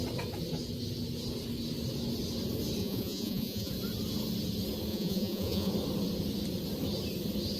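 A steady low hum whose pitch drops slightly just under half a second in, over a background haze of outdoor noise.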